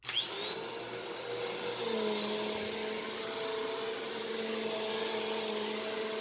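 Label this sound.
vacuum cleaner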